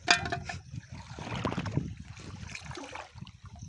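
Shallow pond water sloshing and trickling as someone wades and handles plastic-bottle fish traps. About a third of a second in there is one sharp knock with a brief metallic ring, like a bottle striking the aluminium pot.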